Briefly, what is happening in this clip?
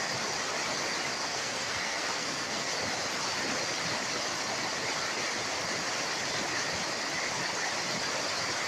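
Mountain stream rushing over boulders in small rapids: a steady, even rush of water.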